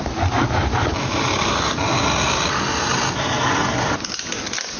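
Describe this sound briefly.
Close-up paper-crafting sounds: a craft knife blade scratching and scraping across washi-tape stickers as they are cut out and lifted off their backing sheet, with paper rustling and many small clicks and taps.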